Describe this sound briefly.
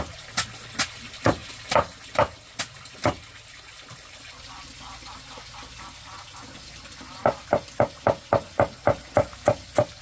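Repeated chopping strikes. A few spaced chops come first.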